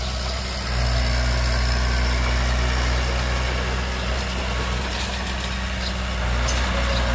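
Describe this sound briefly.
Heavy diesel engine of earthmoving machinery running steadily at a low pitch, its level shifting slightly a few times.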